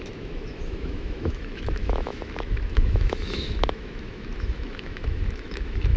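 Rain that has just begun falling, with many small sharp ticks of drops striking close by over a steady low rumble.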